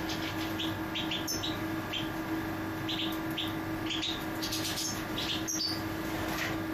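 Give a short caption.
A flock of European goldfinches giving short, high chirping calls scattered throughout, with a few brief flutters of wings. A steady low hum runs underneath.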